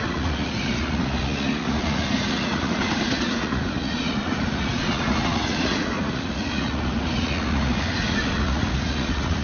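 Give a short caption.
Florida East Coast Railway intermodal freight cars, double-stack container cars and trailer flatcars, rolling steadily past, the wheels rumbling and clacking on the rails.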